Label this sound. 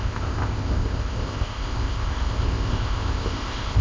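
truck horn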